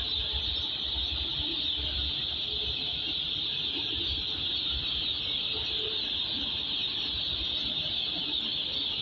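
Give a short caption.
Thousands of day-old chicks peeping together in their delivery crates, a dense, steady, high-pitched chorus.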